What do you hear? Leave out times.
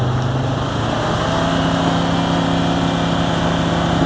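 Van engine running hard under load as the van drives through a roadside ditch trying to get out.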